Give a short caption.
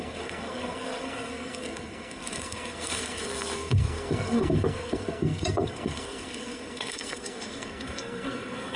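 Honey bees buzzing steadily around a hive, with scattered clicks and knocks from the hive being handled.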